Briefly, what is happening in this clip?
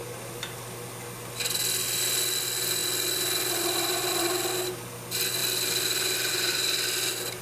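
A beading and parting tool cutting a tenon into a wood spindle spinning on a lathe.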